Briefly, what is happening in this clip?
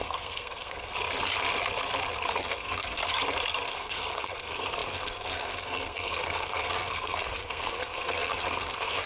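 Titus FTM mountain bike rolling over a bumpy dirt trail, heard through an action camera fixed to the frame: a steady rattle and rumble of the frame and tyres.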